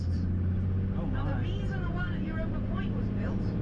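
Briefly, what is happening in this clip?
Minibus engine and road noise heard from inside the cabin: a steady low rumble.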